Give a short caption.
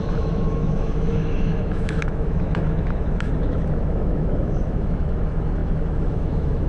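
Steady low rumble and hum of the AIDAcosma cruise ship's machinery as the ship pulls away from the quay.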